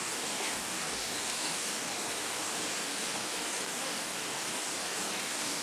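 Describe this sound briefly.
Steady rushing of a waterfall, a dense even hiss of falling water.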